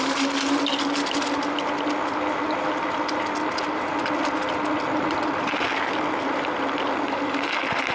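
Bicycle riding along a path: steady tyre noise with ticking and rattling from the bike and a steady low hum. It gets briefly louder twice near the end.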